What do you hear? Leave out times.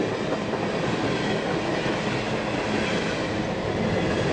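Canadian Pacific mixed freight train passing close by: a steady rumble of freight cars' steel wheels on the rails with a rhythmic clickety-clack.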